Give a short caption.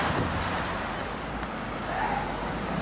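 Road traffic.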